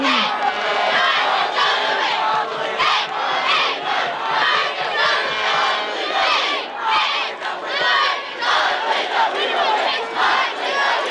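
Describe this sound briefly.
Football crowd noise: many voices shouting and cheering at once, steady throughout.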